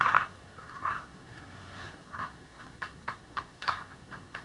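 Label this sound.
clicks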